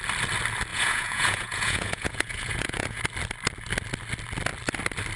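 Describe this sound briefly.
Wind buffeting a moving camera's microphone at speed, with skis scraping over snow.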